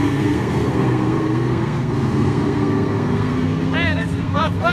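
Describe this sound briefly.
Several dirt-track late model race cars with steel-block V8 engines running around the oval together, a steady layered engine drone that holds at one level.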